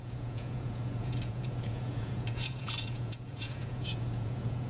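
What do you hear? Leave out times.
Short metallic clinks and taps of steel pump parts and bolts being handled and fitted by hand, over a steady low hum.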